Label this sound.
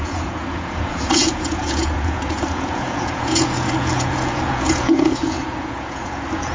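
chipmunk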